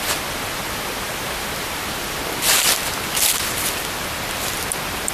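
Footsteps in dry fallen leaves on grass: two rustling steps about two and a half seconds in, then a few faint clicks near the end.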